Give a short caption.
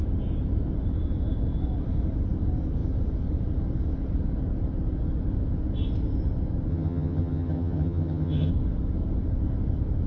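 Steady engine and road rumble of a vehicle driving through city traffic, with a constant low hum. A few faint, short high beeps and clicks come and go over it.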